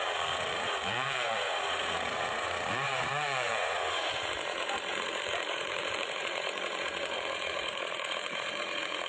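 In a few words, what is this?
chainsaw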